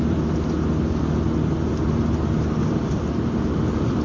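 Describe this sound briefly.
Steady engine hum and road noise inside the cabin of a moving van.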